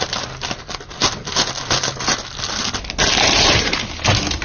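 Clear plastic wrapping crinkling and crackling as a fabric handbag is pulled out of it and handled, with a longer, louder rustle about three seconds in.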